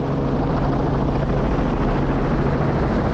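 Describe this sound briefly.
Light helicopter in low flight heard from on board.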